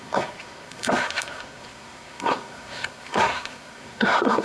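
Pages of a large hardcover art book being turned by hand, a few quick flips with a sharp paper snap about a second apart, the loudest about three and a half seconds in, then a short rustle near the end.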